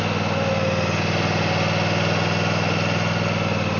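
Gravely zero-turn mower's engine running steadily as the mower drives off, with a faint high steady whine above the engine note.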